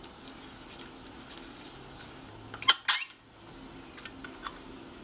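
Light metallic clicks and clinks from a hex key working the self-extracting crank bolt (a built-in crank puller) on a mountain bike crank arm. A brief, sharp metal clatter comes about three seconds in.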